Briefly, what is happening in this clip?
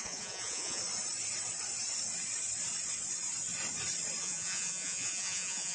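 6 kW fiber laser cutting carbon steel sheet.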